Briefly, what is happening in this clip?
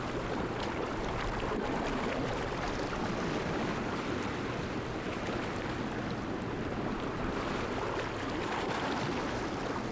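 Steady rush of a fast river current flowing past the bank.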